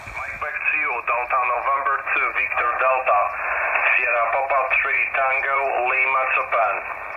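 Single-sideband voice from a Yaesu FT-817 shortwave transceiver's speaker: a distant station talking on the 20 m band, thin and narrow-sounding with receiver hiss behind it. The voice stops about six and a half seconds in, leaving steady hiss.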